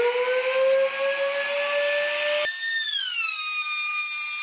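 Router motor in a router table with a flush-trim bit, spinning up: a whine rising in pitch. About two and a half seconds in it changes suddenly to a higher whine that drops a little and then holds steady.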